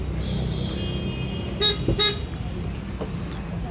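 Hyundai Venue's horn giving two short chirps close together about two seconds in, the car acknowledging it being unlocked with the keyless-entry button on the door handle. A faint high steady tone sounds just before.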